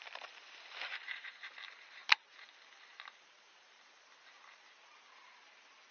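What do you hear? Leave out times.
Baitcasting reel worked in two short bursts of fine, rapid clicking.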